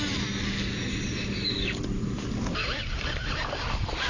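A baitcasting rod cast, with a sharp swish at the start, followed by a steady low hum that stops about two-thirds of the way through.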